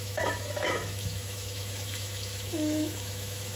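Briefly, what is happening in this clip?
Fish frying in oil in a pan on a gas stove, a steady sizzle.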